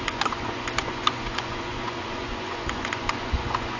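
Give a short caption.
iBook G3 booting Mac OS 8.6.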